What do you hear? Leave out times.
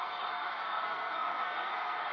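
Model-railroad cylindrical grain hopper cars rolling past on the track.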